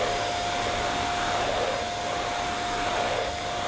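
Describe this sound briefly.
Vax Mojo II bagged cylinder vacuum cleaner starting up and running with a steady motor whine while its floor nozzle is pushed over carpet, sucking up grit and powder with crackling rattles.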